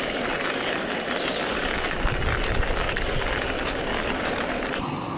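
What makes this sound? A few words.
camp stove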